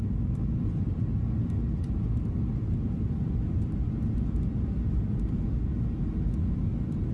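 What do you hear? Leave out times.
Boeing 737-800's CFM56 engines heard inside the cabin over the wing.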